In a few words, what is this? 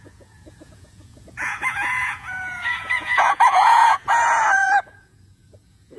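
rooster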